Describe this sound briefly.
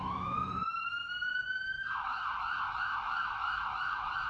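Emergency vehicle siren wailing.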